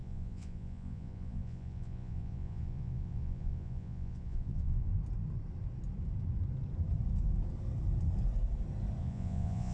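Inside the cabin of a Toyota Vellfire 3.5 V6 on the move: a steady low rumble of engine and tyres on a wet road.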